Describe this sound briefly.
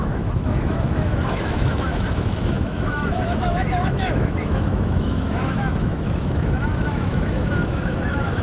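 Heavy wind rumble on the microphone.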